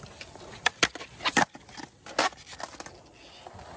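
Skateboard wheels rolling on smooth concrete, with several sharp clacks of the board in the first couple of seconds.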